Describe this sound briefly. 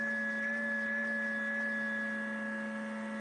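Makita 18V brushless 2-gallon wet/dry vac (dust extractor) switched on: its motor spins up at once and runs with a steady whine.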